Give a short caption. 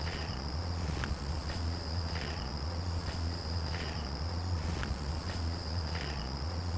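Insects chirping steadily in a high, repeating pattern, over a low steady hum.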